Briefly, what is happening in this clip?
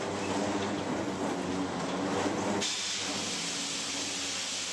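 Sawmill log haul-up chain conveyor running as it drags a log out of the mill pond: a steady mechanical clatter with a low machine hum that drops out and returns, and two spells of loud hissing.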